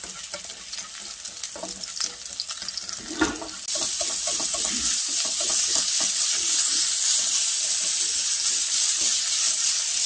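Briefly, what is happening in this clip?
Oil sizzling in a nonstick wok as scallion pieces are stir-fried with wooden chopsticks.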